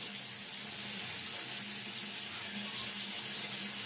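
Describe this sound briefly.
Shower running steadily, its spray hissing against a tiled wall.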